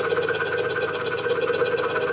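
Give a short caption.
DeWalt scroll saw running, its blade stroking rapidly up and down through a thin wooden piece.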